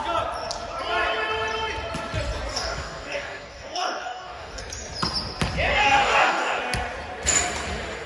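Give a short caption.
Volleyball being struck and bouncing in a large gymnasium: sharp slaps that ring in the hall.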